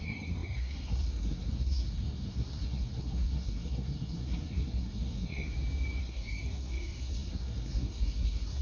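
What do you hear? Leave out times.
Steady low outdoor background rumble.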